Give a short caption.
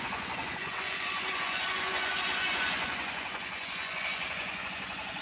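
Homemade bandsaw mill cutting teak planks, its band blade driven by a stationary engine, running steadily with the hiss of the blade through the wood.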